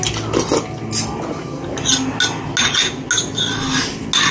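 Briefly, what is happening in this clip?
Metal chopsticks clicking and scraping against a small porcelain bowl while food is picked out of it: a string of light clinks.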